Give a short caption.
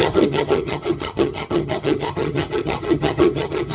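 A bare saw blade worked back and forth in rapid short strokes, cutting through the wooden dowels under a bath side panel.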